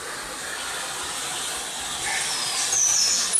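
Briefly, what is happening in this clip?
Steady outdoor hiss from a wet garden.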